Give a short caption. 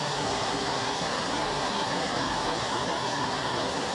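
Steady rush of water pouring down a concrete dam spillway and churning white at its base.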